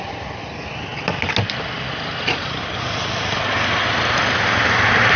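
A car approaching round the bend, its tyre and engine noise growing steadily louder over the second half. Two or three sharp clicks come about a second in.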